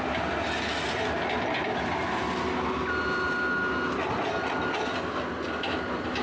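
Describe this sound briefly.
Diesel engines of a Caterpillar 320D excavator and a road roller running steadily under load, with scattered knocks and scrapes of the bucket and tools on fresh asphalt.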